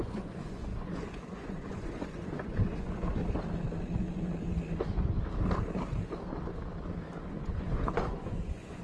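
Mountain bike ridden down a dirt trail: tyres rolling over dirt and loose debris, with scattered clicks and rattles from the bike over bumps and a steady rumble of wind on the microphone.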